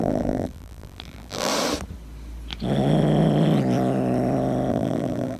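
Tabby kitten making a low, steady throaty rumble while gnawing a long chew held in its mouth. The rumble comes in two long stretches, with a short burst of noise in the gap between them, and stops a little before the end.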